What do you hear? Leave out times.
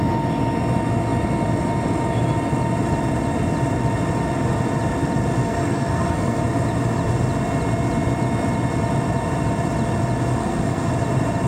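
Mil Mi-8 twin-turbine helicopter heard from inside the cabin in flight: a loud, steady roar of rotors and engines.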